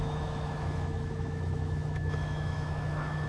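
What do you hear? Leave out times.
Electric motor and propeller of a foam-board RC model plane whining as it flies overhead.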